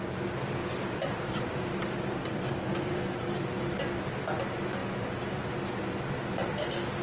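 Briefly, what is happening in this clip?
A metal spoon scrapes and clinks a handful of times against a stainless steel bowl as thick zabaione custard is poured and scooped out. Under it runs a steady kitchen hum.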